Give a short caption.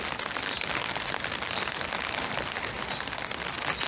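Steady spring rain falling on woodland and a wet boardwalk, with scattered drips and taps.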